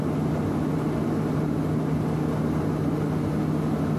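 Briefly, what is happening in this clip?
Cabin drone of a LET L-410 Turbolet's twin turboprop engines and propellers on approach, a steady low hum.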